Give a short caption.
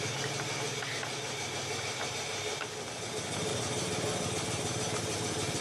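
A steady hiss that grows slowly louder, with a few light clicks and knocks from the plastic housing of a small chainsaw as it is handled and reassembled.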